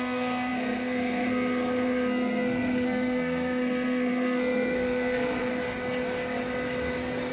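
LeBlond sliding bed engine lathe running under power: a steady machine hum with a constant gear whine from the drive and headstock.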